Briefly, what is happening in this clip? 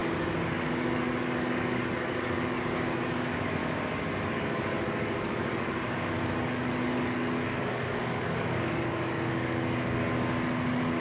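Mitsubishi S12R-MPTA V12 turbocharged marine diesel engine running steadily at about 1650 rpm on a test run after a complete overhaul.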